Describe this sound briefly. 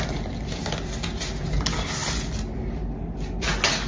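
Rustling and crinkling of a pack of curly crochet hair being handled and opened, with a few sharp crackles.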